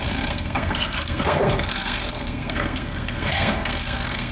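The 2005 Volvo XC70's five-cylinder engine being turned over by hand with a wrench, rotating it two full revolutions to check that the new timing belt's timing marks still line up. Faint mechanical clicking and rattling, with two louder clunks about one and a half and three and a half seconds in.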